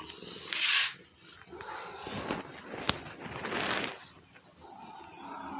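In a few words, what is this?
cat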